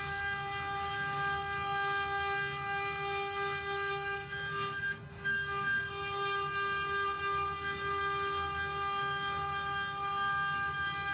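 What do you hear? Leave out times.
Stone CNC router spindle running at high speed with a steady high-pitched whine while its engraving bit cuts into a stone workpiece under a coolant stream, with a low rumble beneath.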